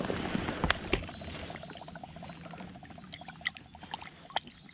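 Water splashing and trickling as a brown trout is held in a shallow stream and released by hand. There are a couple of sharp splashes right at the start, then quieter dribbling.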